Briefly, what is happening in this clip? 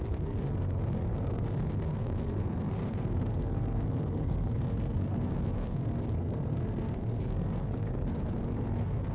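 Airbus A320's jet engines heard from inside the cabin during the take-off run.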